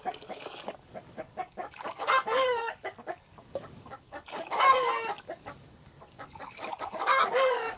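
Chickens clucking, with three drawn-out calls standing out about two and a half, five and seven and a half seconds in.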